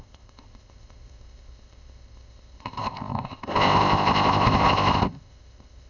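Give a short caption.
AK-style airsoft rifle firing on full auto.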